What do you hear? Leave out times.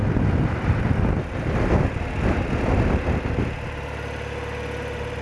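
A BMW R80RT's air-cooled flat-twin engine running at a steady speed on the road, mostly under wind buffeting the microphone.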